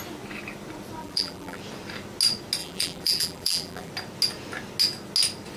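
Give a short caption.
Metal teaspoon clinking against a small ceramic bowl while stirring powdered sugar and cocoa together: about a dozen light, ringing clinks at an irregular pace.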